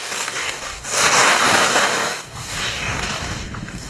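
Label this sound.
skis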